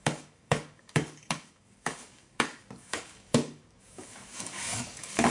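Homemade cardboard oatmeal-container drum beaten with paper-towel-padded mallets: about nine dull, uneven taps at roughly two a second, stopping about three and a half seconds in. Then rustling and a thump.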